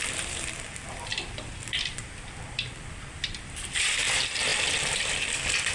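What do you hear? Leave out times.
Egg frying in hot oil in a wok.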